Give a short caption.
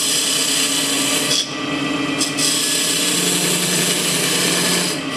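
Wood lathe running with a steady motor hum while a gouge cuts a spinning wooden spindle blank: a hissing scrape that breaks off briefly several times as the tool is lifted.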